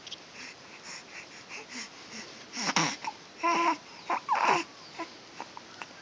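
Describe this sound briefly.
Newborn baby making a string of short vocal sounds, little squeaks and coos.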